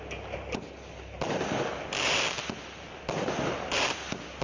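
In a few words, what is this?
firework cake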